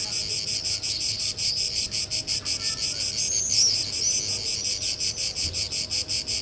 Sound effects > Animals
250710 20h38 Gare Train - Grand-arbre - MKE600
Sennheiser MKE600 with stock windcover P48, no filter. Weather : Clear sky, little wind. Processing : Trimmed in Audacity.